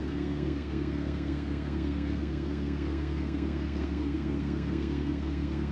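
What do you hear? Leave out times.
Outboard motor of a small aluminium coaching launch running steadily at a constant cruising speed, a continuous engine drone with water and hull noise over it.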